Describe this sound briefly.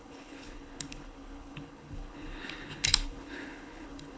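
Scattered clicks and light knocks of hand disassembly on an Umarex HDX 68 air shotgun: its black handguard and small screws handled and set down on a rubber mat.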